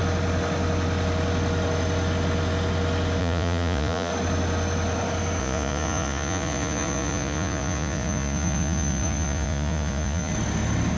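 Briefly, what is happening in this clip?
ABG Titan 111 asphalt paver's diesel engine running steadily at idle, a deep even hum whose note shifts slightly a couple of times, with a thin steady high whine over it.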